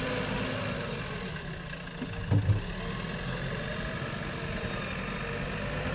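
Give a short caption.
JCB 3DX backhoe loader's diesel engine running and revving up and down over and over as it works its loader.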